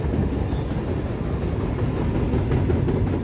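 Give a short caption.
Freight cars of a mixed freight train rolling past, a steady rumble with the clickety-clack of their wheels over the rail joints.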